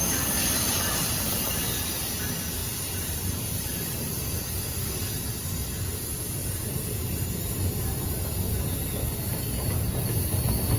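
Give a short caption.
Amtrak passenger train running past at close range behind an ACS-64 electric locomotive, its Amfleet coaches rolling by with a steady rumble and rush of wheels on rail.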